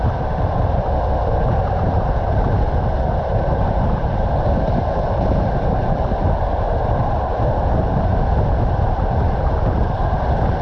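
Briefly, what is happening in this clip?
Passenger railway carriage running along the track, a steady loud rumble of the wheels on the rails with some clickety-clack.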